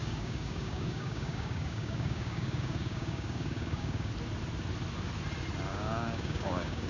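A motor vehicle engine idling, a steady low rumble. A voice speaks briefly near the end.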